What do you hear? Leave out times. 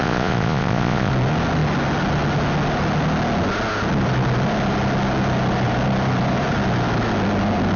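An off-road vehicle's engine runs under changing throttle.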